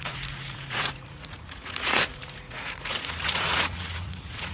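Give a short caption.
A blue heeler tearing and crumpling striped wrapping paper off a ball-shaped present with its paws and teeth: a long run of ripping and crinkling noises.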